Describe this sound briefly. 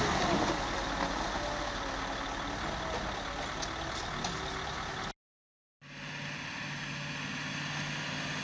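Heavy diesel timber trucks' engines running as they drive along a dirt forest track. The first grows louder as it comes close and passes.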